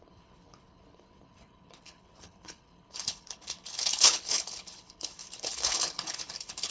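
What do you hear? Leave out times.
Trading cards and foil card packs being handled on a tabletop: scattered light clicks.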